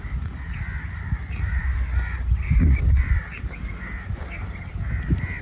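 Crows cawing repeatedly, many short calls overlapping. A few low thumps sound near the middle, the loudest about three seconds in.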